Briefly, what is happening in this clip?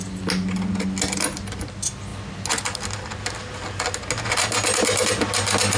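Small metal clicks and taps of washers and nuts being handled and fitted by hand onto the studs of a van's side-bar bracket.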